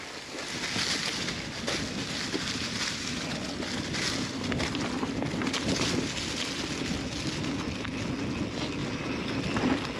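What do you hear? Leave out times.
Mountain bike riding along a dirt trail: tyres rolling and crunching over dirt and rock.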